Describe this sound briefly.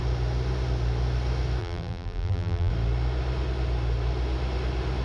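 The diesel engine of a JCB 3DX backhoe loader works under load as the front bucket pushes soil.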